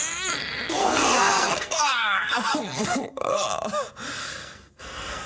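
A man's voice straining in repeated groans and grunts with rasping, breathy stretches between, acting out a violent bowel movement.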